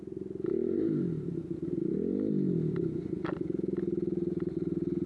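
Dirt bike engine idling close by, revved up twice and falling back, with a few sharp clicks and knocks in the second half.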